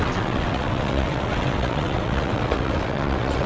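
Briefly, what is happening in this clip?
Steady mechanical hum and rushing noise of rooftop refrigeration condensing units running, with a low drone underneath.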